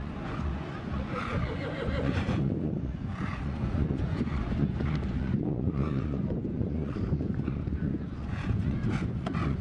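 Outdoor field ambience: a steady low rumble of wind on the microphone, with indistinct voices of people in the background.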